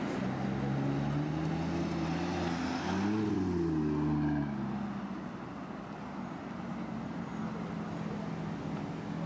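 Audi RS Q3's turbocharged five-cylinder engine accelerating past, its note climbing, with a quick rise and fall in pitch about three and a half seconds in. It then fades as the car pulls away, over street traffic noise.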